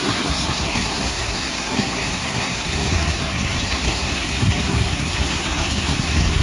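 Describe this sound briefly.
Water running steadily from a small cascade into a pool, splashing and trickling, with a low rumble underneath.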